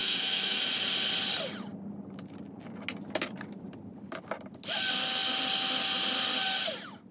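Handheld heat gun switched on twice for about two seconds each, blowing and whirring, its motor pitch falling as it shuts off, while the end of a quarter-inch irrigation tube is warmed at its nozzle to soften it for pushing onto a fitting. Between the two runs, light clicks of plastic fittings being handled.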